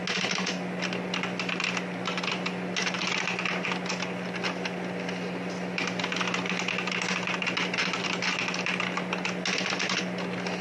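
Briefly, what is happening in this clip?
Typing on a Leaven mechanical keyboard: rapid, irregular key clacks in bursts with short pauses between them, over a steady low hum.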